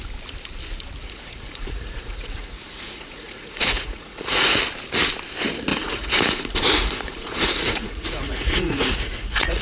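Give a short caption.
Footsteps crunching through a thin layer of snow over dry fallen leaves: an irregular run of crunches, with a low rumble beneath.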